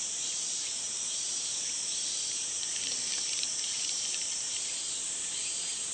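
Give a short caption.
Insects shrilling in the trees.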